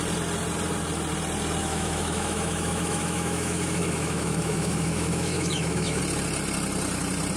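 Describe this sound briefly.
Deutz-Fahr 70 hp tractor's diesel engine running steadily while pulling a heavy rotavator through wet mud. Its note wavers up and down as the load changes.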